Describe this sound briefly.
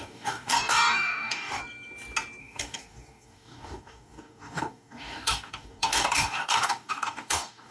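Metal clinks, knocks and scraping of tools and parts while the blade is taken off a Craftsman circular saw.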